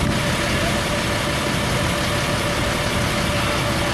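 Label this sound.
vehicle engine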